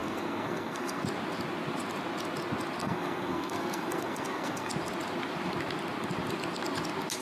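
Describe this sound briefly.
Pages of a thick 1,024-page paperback comic book being riffled through, many light paper flicks over a soft steady hiss.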